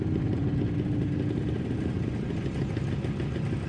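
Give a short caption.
Engines of a small group of vintage motorcycles and scooters running at low speed while riding in a line, the nearest one loud and steady.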